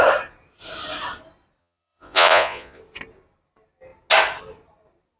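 A man's hard, forceful exhalations in short bursts about every one to two seconds, starting with a brief grunt: straining breaths through the reps of a weightlifting set.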